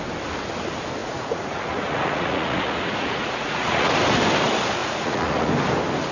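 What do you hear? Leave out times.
Ocean waves washing in and out.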